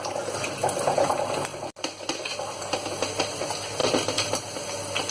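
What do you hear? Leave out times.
Two eggs frying in oil in a nonstick pan, sizzling steadily with scattered pops and crackles.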